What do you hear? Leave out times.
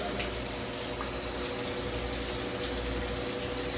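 Wire EDM machine cutting steel: a steady high-pitched hiss from the cutting head, where the wire sparks under a water flush, over a steady machine hum.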